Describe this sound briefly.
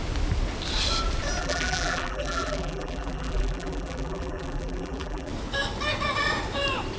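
Two drawn-out bird calls.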